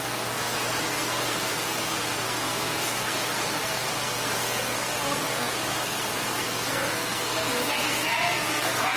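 Steady hiss and low hum of a large indoor hall's background noise, with faint voices coming in near the end.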